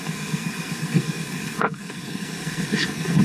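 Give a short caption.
Underwater sound picked up through a GoPro's waterproof housing.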